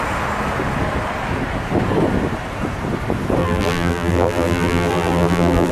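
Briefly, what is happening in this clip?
Wind blowing across the microphone.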